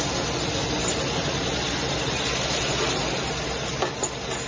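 Metal-cutting machine and surrounding workshop machinery running with a steady, dense clatter and hum, with one sharp knock about four seconds in.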